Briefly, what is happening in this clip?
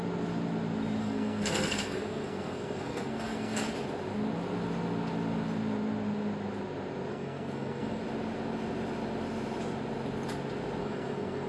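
Mercedes-Benz Citaro G articulated bus's diesel engine heard from on board as the bus drives: the engine note rises and steps down several times as the automatic gearbox changes up, runs steadily for a while.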